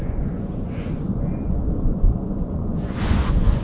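Wind buffeting the microphone: an uneven low rumble, with a brief hiss about three seconds in.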